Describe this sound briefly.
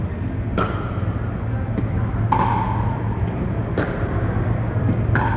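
Plastic pickleball being hit back and forth with paddles during a doubles rally.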